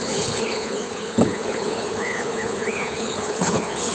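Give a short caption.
A colony of Buckfast honeybees in an open hive, humming steadily.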